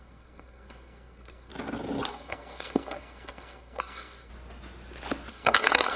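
Thread being drawn through the leather of a boot's welt and insole during hand-welting: a rasping pull about one and a half seconds in and a louder, longer one about five and a half seconds in, with a few light clicks between.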